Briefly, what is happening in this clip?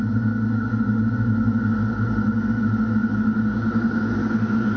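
Loud, steady sound-design drone of several held low and middle tones.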